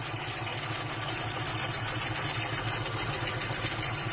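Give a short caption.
Aari chain-stitch embroidery machine running steadily, its needle stitching at a fast, even rate over a steady motor hum.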